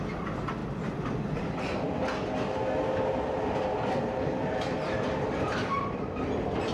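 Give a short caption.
Steam-hauled excursion train's passenger coach riding at speed: a steady rumble of wheels on rail with irregular clicks over rail joints.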